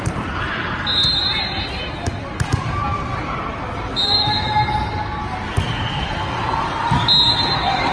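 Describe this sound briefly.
Indoor volleyball gym.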